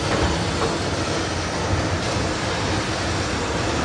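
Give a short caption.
Ride-on floor scrubber running steadily as it drives across a marble floor, a continuous low mechanical drone without breaks.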